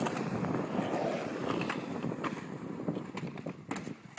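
Skateboard wheels rolling over concrete with a steady rumble, broken by a few sharp clacks of the board.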